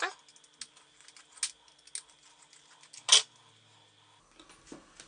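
Small screwdriver working a screw out of a plastic electric-shaver housing: scattered light clicks and scrapes of the metal tip on the screw and plastic, with the sharpest click near three seconds in.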